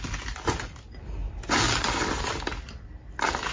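Crushed pistachios sprinkled by hand, the bits pattering and rustling on baking paper in two short bursts, about two seconds in and again near the end.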